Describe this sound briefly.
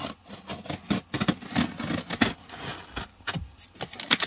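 Scissors cutting packing tape on a cardboard shipping box, with cardboard scraping and rubbing and irregular sharp clicks as the flaps are worked open.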